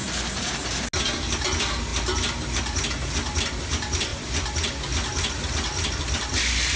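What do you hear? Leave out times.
Blind rivet assembly machines running.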